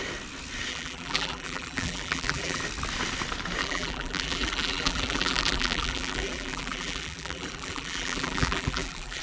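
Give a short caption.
Mountain bike being ridden over rocky ground: a continuous rush of tyre noise with frequent small knocks and clatters as the bike hits the rocks.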